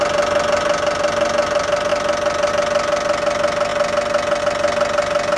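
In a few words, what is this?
diesel engine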